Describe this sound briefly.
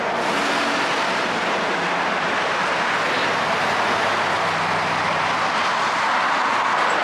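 Busy highway traffic: semi-trucks and cars passing, with diesel engines and tyre noise going on continuously.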